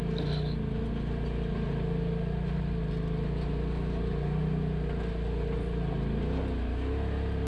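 Polaris RZR Pro XP side-by-side's twin-cylinder engine running steadily as it crawls along a rocky trail, its pitch dipping and rising briefly near the end.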